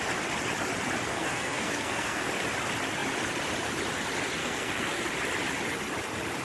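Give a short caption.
Small mountain stream rushing steadily over stones and cobbles.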